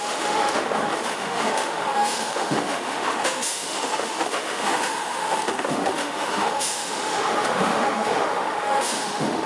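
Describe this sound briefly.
Sheet-metal factory machinery running: a steady mechanical din with a constant whine, broken by irregular clanks and knocks of steel sheets and machine parts.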